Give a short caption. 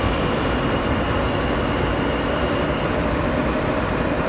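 Inside a moving R160B subway car: the steady rumble of wheels on rail.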